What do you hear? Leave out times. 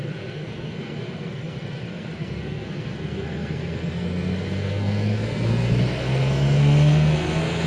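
Audi RS4 B9's 2.9-litre twin-turbo V6, in stock tune with its gasoline particulate filter, on a full-throttle chassis-dyno power run.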